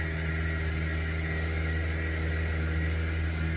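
Boat outboard motor running steadily at cruising speed under way, an even engine drone that holds the same pitch throughout.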